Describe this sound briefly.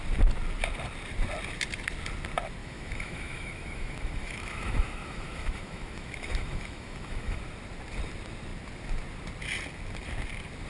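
Footsteps and rustling through leafy forest undergrowth.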